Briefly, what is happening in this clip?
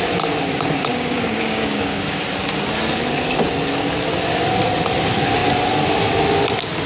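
Riding noise of a bicycle towing a caravan trailer.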